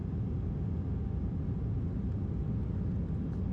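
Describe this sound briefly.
Cabin noise inside an Embraer 190 airliner in flight: the steady drone of its GE CF34-10E turbofan engines and airflow, heavy in the low end, with a faint steady whine over it.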